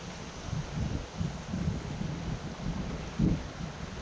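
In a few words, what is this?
wind noise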